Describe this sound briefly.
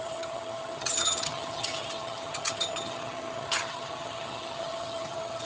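Upright vacuum cleaner running on carpet, its motor holding a steady whine over a constant rush of airflow, with scattered sharp clicks.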